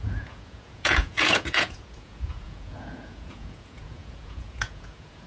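Scissors snipping through paste-coated cotton-wool strips: three or four quick cuts in a cluster about half a second in, and one sharp click near the end.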